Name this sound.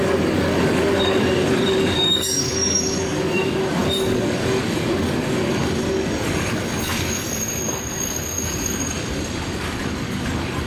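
freight train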